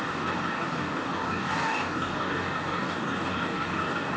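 Truck engine idling steadily. About two seconds in, a short squeak-like call rises and falls in pitch above the engine.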